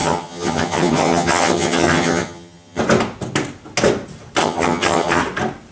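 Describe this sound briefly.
Power window regulator being lifted and worked loose inside a van's front door, its metal rails and bolts rattling and clanking against the door's sheet metal in irregular bursts with short pauses.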